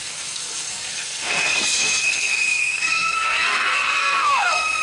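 Shower spray hissing, then about a second and a half in a sudden rush as the shower curtain is torn open. Right after it come shrill, held screeching violins and a woman's scream, with the strings sliding down in pitch again and again near the end.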